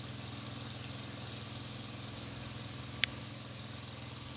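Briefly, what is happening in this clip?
Small engine-driven water pump running steadily at constant speed, pumping water out of the ditch.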